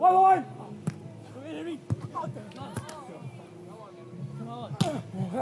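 Beach volleyball rally heard faintly: a player's short shout near the start, then four sharp slaps of hands and arms on the ball spread a second or so apart, with faint calls between them.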